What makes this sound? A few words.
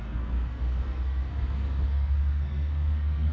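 ambient noise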